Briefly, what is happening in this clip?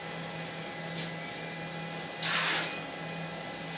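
Loose sawdust being scraped up with a plastic scoop off a CNC router bed.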